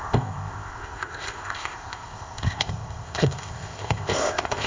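A few soft clicks and knocks of gloved hands handling a wooden hive frame while rubber bands are fitted around pieces of honeycomb. They come about half a second in, again past three seconds, and near the end.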